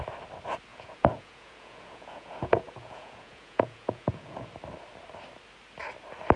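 Handling noise: a phone knocking and rubbing against a clear plastic tub, about eight sharp knocks at irregular intervals with scraping in between.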